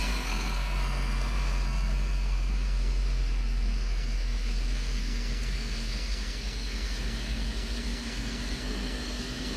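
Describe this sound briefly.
Diesel engines of an excavator and a Shacman dump truck running at a loading site.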